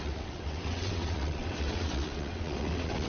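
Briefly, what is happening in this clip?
CSX freight train cars rolling past close by.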